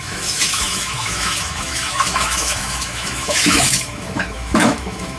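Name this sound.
frying food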